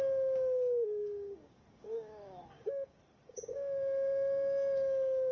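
Puter pelung, a long-cooing strain of Barbary dove, giving its drawn-out coo. A long, level note is held and then steps down in pitch, ending a little under one and a half seconds in. A couple of short falling coos follow, and a second long note begins about three and a half seconds in.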